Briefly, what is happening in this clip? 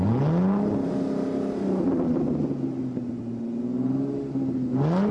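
Car engine revving.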